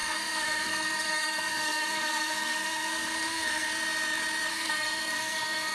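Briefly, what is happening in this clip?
Hand-held rotary tool with a cutting-guide base running at high speed, its thin bit cutting through plywood: a steady high whine.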